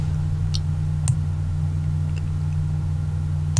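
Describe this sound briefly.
Computer keyboard keys and mouse buttons clicking.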